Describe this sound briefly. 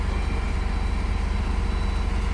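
Shipboard engine machinery running in a steady low drone with a fast, even throb underneath, unchanging throughout.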